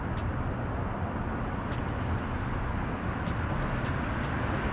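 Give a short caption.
Steady rumble of road traffic crossing the highway overpasses, with faint light ticks now and then.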